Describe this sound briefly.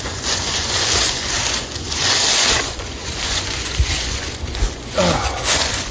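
Rustling and crunching in dry leaves and brush, in a few short rushes, as someone moves on foot through the woods.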